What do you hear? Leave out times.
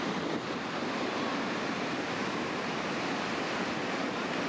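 Ocean surf breaking and washing up the beach, a steady rush of waves.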